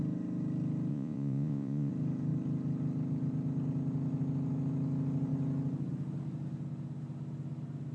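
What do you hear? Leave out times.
Honda Shadow motorcycle's V-twin engine running under way.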